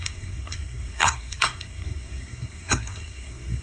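A few faint, sharp clicks and ticks, spread out and irregular, from a hot glue gun being worked along the edge of a wooden embroidery hoop as glue is laid on.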